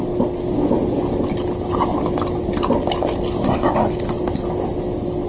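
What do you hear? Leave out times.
Shiba Inu chewing dry kibble: faint, irregular crunches and clicks of the pellets breaking, spread through the whole stretch.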